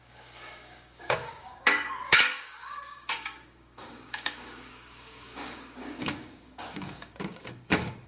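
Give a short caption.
Plastic refrigerator door bins and shelf parts knocking and clattering as they are handled and fitted back into the fridge door, with a series of irregular sharp knocks over a low steady hum.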